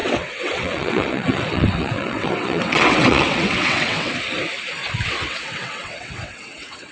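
A man jumping off the rocks into the sea, with one loud splash about two and a half seconds in, amid sea water sloshing against the rocks.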